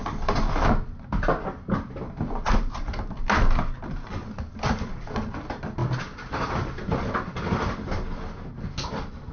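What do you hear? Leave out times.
A sealed trading-card hobby box being opened and unpacked by hand: plastic wrap and foil pack wrappers crinkling and tearing, cardboard rustling, with irregular light clicks and taps as packs are handled. The crinkling comes in bursts.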